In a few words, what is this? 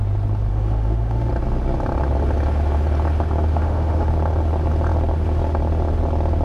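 aircraft engine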